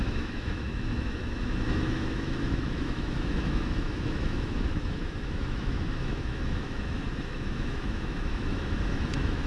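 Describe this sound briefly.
BMW F750 GS parallel-twin engine running at road speed, heard over heavy wind rush on the microphone.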